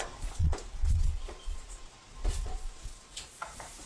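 A metal sheet pan sliding onto an oven rack and the oven door being shut, a few low thuds and knocks, followed by light footsteps and clicks.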